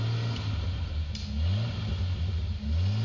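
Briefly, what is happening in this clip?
Off-road 4x4 engines revving hard while the vehicles crawl through deep mud ruts. The pitch climbs and falls again and again as the throttle is worked, with a held stretch of steady high revs.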